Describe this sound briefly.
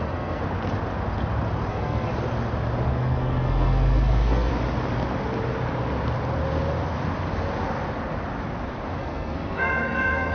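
Road traffic passing.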